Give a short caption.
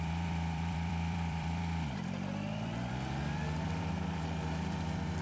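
Yanmar three-cylinder diesel engine of a 1999 John Deere 455 lawn mower running steadily.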